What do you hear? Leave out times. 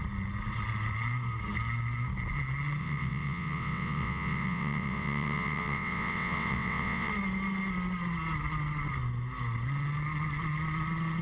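Rotax Max Junior 125cc single-cylinder two-stroke kart engine at racing speed, heard onboard. Its note climbs steadily along the straights and drops sharply as the throttle is lifted for the corners, several times.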